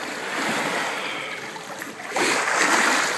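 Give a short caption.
Small lake waves lapping against the rocky shore.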